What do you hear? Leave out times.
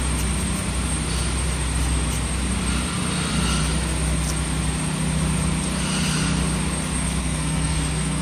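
A steady low mechanical drone runs throughout. Faint scratches of a metal scratch knife across scratchboard come through now and then, a few times.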